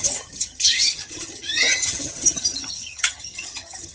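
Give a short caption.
A room of caged canaries chirping: many short, high, sweeping call notes scattered throughout, with wings flapping and rustling as birds flit about their wire cages.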